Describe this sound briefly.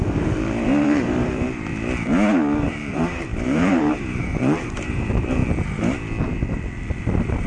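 Motocross dirt bike engine heard on board, revving up and dropping again and again as the rider accelerates, shifts and rolls off around the track.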